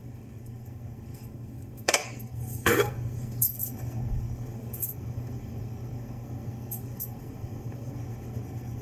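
Light clicks and taps of wax crayons being handled and set down on a paper-covered table, the two loudest close together about two and a half seconds in and a few fainter ones after.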